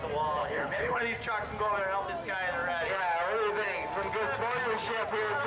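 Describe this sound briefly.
People talking throughout, with derby truck engines running underneath.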